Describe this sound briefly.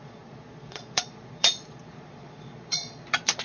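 Sharp clicks and clinks as small pliers snap pieces off the brittle base of a 12LP4 picture tube, freeing the leads at the glass neck.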